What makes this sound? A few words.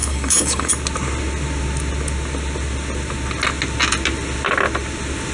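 ratchet wrench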